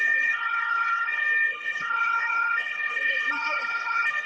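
Two-tone emergency-vehicle siren of the German Martinshorn kind, alternating between a high and a low note, switching about every three quarters of a second.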